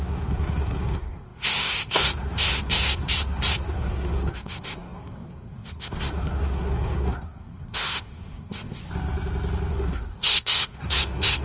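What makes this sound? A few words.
airbrush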